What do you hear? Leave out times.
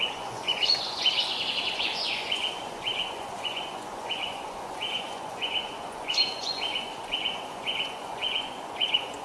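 Forest ambience.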